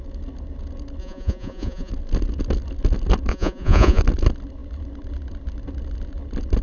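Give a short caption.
Steady low wind rumble and jolting from an action camera carried along a rough dirt track, with knocks and rattles on the bumps.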